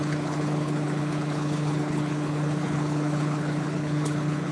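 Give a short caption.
A steady low engine hum.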